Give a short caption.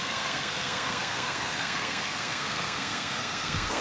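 Waterfall rushing: a steady, even noise of falling water.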